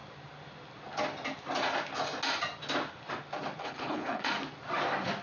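A run of irregular knocks, clicks and scrapes from kitchen things being handled off to the side of the wok, starting about a second in and stopping near the end, over a faint low hum.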